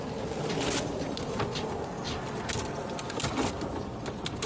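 Collapsible plastic sewer hose support being slid into an RV's utility bay and stowed: scraping and rustling of plastic against the bay floor, with several sharp knocks, the loudest a little past halfway.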